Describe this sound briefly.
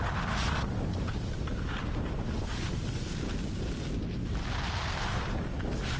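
Wind buffeting the microphone of a pole-mounted camera during a downhill ski run, a steady low rumble.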